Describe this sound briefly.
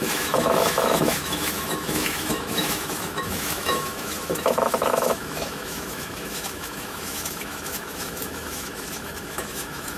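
Gloved hands tossing ramen-seasoning-coated jjondeugi snack strips in a glass bowl: a steady rustling and crackling of gloves and chewy strips, with light taps on the glass, louder in several short spells.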